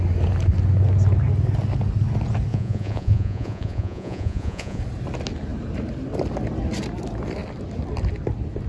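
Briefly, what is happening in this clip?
Outdoor ambience while walking with a handheld phone.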